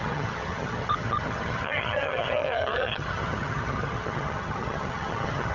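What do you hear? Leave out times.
Railroad scanner radio breaking in several times with short transmissions and squelch clicks, the thin, narrow-band sound starting and stopping abruptly, over a steady low background rumble.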